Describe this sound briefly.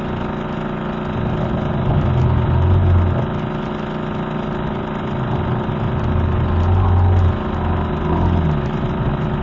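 Radio-telescope signal played back as audio: a steady drone of many layered tones over static hiss.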